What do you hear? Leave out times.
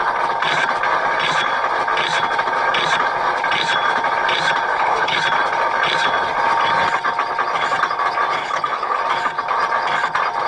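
Metal lathe taking an interrupted cut on an out-of-round, hard flame-cut steel plate.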